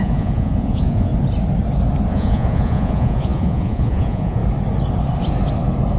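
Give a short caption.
Birds calling in short, scattered calls over a steady low rumble.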